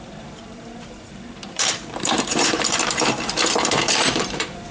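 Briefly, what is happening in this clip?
Hands handling a smartphone display on a work mat.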